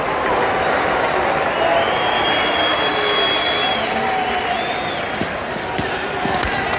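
Cricket ground crowd applauding and calling out after a boundary, a steady wash of many voices. Near the end, a sharp crack of a cricket bat striking the ball for the next shot.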